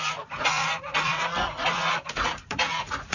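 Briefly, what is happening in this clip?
A flock of white domestic geese honking nonstop, many loud calls overlapping.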